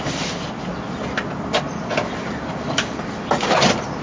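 A cardboard shipping box being handled and opened: a burst of rustling and scraping, then several light knocks and taps.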